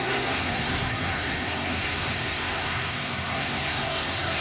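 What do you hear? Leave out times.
A hand power tool spins up with a rising whine.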